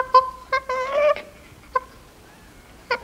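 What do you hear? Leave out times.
Macaque monkeys giving short, high squeaks and chirps, some rising or falling in pitch.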